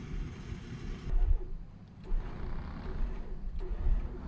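Off-road vehicle engine running, with an uneven low rumble from wind on the microphone. About a second in, the sound gets suddenly louder.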